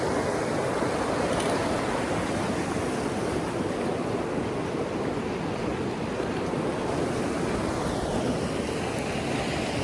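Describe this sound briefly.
Fast-flowing river rushing steadily over rocks and small rapids.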